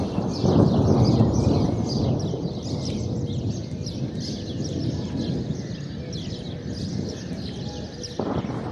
Soundscapes > Nature
Thunderstorm-Sound-2
Recorded this just right before it rains, great for making a video or even as an Envirement audio for your games !!